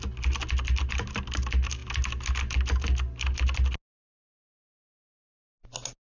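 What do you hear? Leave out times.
Computer keyboard typing.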